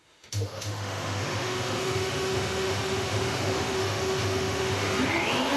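Table-mounted router switched on about half a second in, its motor spinning up within a second and then running steadily with a round-over cutter fitted.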